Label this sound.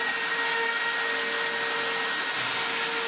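router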